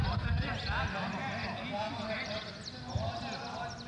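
Indistinct voices chattering at a distance, with a low rumble on the microphone in the first half second.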